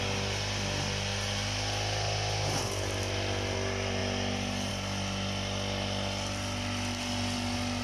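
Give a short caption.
Petrol brush cutter running steadily as it cuts grass.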